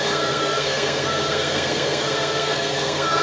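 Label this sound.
backup alarm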